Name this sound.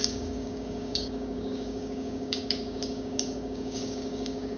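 frying oil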